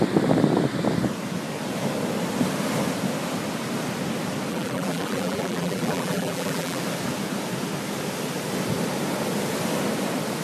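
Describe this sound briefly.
Strong wind buffeting the microphone over the steady wash of surf on a beach.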